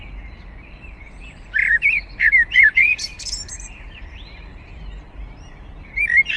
05:00 Brno, Lužánky - early spring morning, park ambience
(remote microphone: AOM5024HDR | RasPi2 /w IQAudio Codec+)